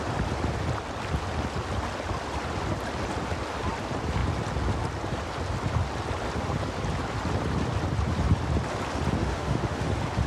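Shallow river water rushing and splashing over stones, heard close up as a steady, even rush.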